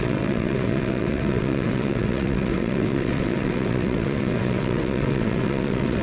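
Built-in GE microwave running a cook cycle with its cover off: a steady hum from the cooling fan and the energized high-voltage transformer, with a few faint clicks of handling. The transformer is receiving line voltage, yet the oven does not heat, which points to a fault further along in the magnetron circuit.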